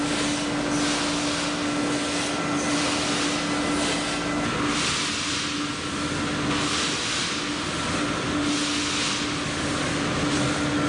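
Printing-plant machinery running: a loud, steady mechanical drone with a constant hum and a noisy rush that swells and eases every second or two.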